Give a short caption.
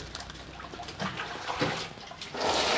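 Scattered light knocks and clicks.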